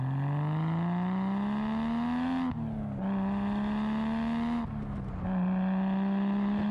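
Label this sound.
car exhaust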